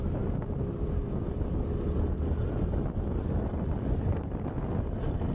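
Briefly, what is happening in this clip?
Steady wind rush on the microphone over low road and engine noise from a moving vehicle.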